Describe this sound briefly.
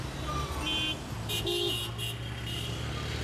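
Inside a city bus in traffic: the bus engine rumbles low and steady while vehicle horns toot several times outside.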